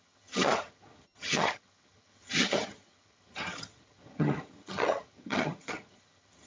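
Kitchen knife chopping fresh spinach on a plastic cutting board: separate chops about a second apart, coming quicker, about two a second, in the second half.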